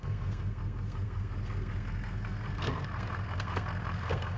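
Truck engine running steadily, with a few sharp clicks over it.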